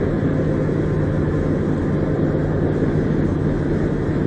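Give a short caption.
Steady road and engine noise inside a car's cabin at freeway speed: an even rumble of tyres and engine with a constant low hum.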